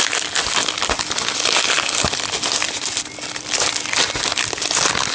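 Plastic shipping mailer bag crinkling and tearing as hands pull its sealed end open, an irregular run of crackles with a few sharp snaps.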